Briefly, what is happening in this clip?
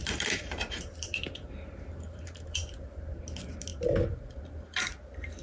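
Small metal clicks and taps of an adjustable wrench and loose nuts on the threaded adjuster of a Ninebot Max electric scooter's rear brake cable as the nuts are undone and the cable is freed.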